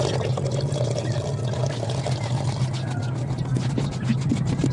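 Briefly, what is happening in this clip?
Coconut water trickling from a split young coconut into a plastic pitcher.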